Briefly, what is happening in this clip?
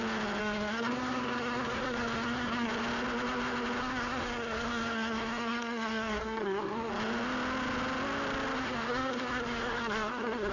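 Brushless motors and propellers of a ZMR racing quadcopter, picked up by its onboard camera: a loud, steady hum whose pitch wavers up and down constantly as the throttle changes in flight.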